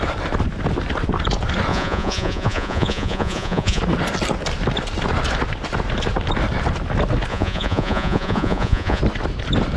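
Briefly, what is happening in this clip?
Wind rushing over the microphone of a camera worn by a runner on the move, with a patter of footfalls on wet asphalt.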